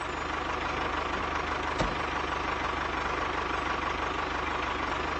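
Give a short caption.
Tractor engine running steadily at idle, a sound track laid over toy tractor footage.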